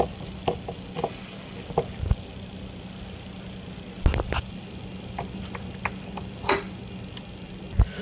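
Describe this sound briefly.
Scattered sharp clicks and taps of an Allen wrench and a screwdriver working on the metal handle parts of a single-handle chrome kitchen faucet as it is taken apart, with a few louder knocks among them. A faint steady hum runs underneath.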